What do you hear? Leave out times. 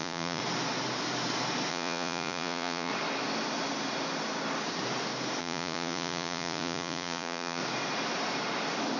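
Portable band sawmill running steadily under load: its engine running with a steady low hum while the band blade saws lengthwise through a pine cant.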